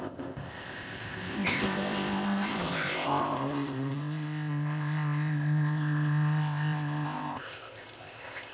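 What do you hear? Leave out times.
Subaru Impreza rally car's turbocharged flat-four engine revving hard, its pitch climbing again and again as it pulls through the gears. The sound breaks off abruptly a few times.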